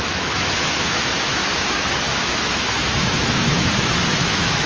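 Steady rush and sloshing of floodwater as cars drive through deep water on a flooded road, pushing up wakes, with the engine noise of the slow traffic more prominent from about two and a half seconds in.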